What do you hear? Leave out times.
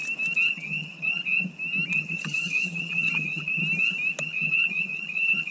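Chorus of frogs calling: many short, high, rising peeps overlapping in a steady, unbroken stream.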